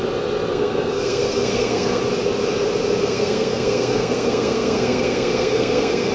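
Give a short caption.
Wilton belt grinder running while a steel die blank is pressed against the belt.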